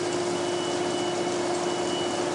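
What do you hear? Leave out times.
Pama boring and milling machine running.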